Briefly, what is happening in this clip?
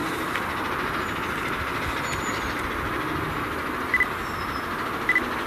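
Distant 15-inch-gauge steam locomotive and train approaching along the line, heard as a steady running noise.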